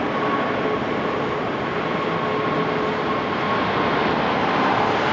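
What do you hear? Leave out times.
MSC Air Cargo Boeing 777 freighter taking off, its twin jet engines at takeoff thrust: a jet roar that builds as the plane rolls and climbs away, with an engine whine slowly falling in pitch as it passes.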